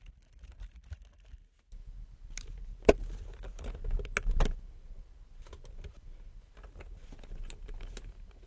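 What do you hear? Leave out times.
LEGO bricks being handled and pressed together: scattered sharp plastic clicks and small rattles.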